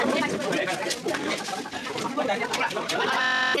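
Indistinct chatter of several people talking in the background, with small clicks of handling and movement; a single clear voice starts close to the microphone near the end.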